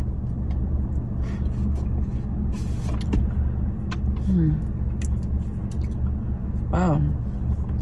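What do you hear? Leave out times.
A person smoking a pre-roll in a parked car's cabin, over a steady low hum.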